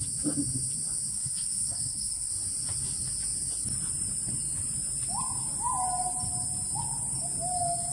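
Forest ambience: a steady, high-pitched drone of insects throughout. About five seconds in, a bird calls four whistled notes, each a little lower than the one before.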